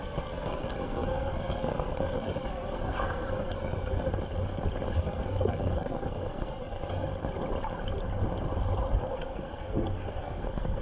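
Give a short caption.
Flowing stream water heard through an underwater camera: a steady, muffled rushing with uneven low rumbling.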